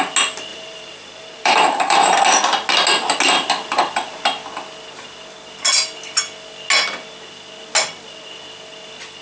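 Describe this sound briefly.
Metal parts of an electric meat grinder clinking and clattering as they are handled and fitted, knocking against each other, the stainless-steel head and a plate. The clatter comes in irregular spells with quiet pauses between them.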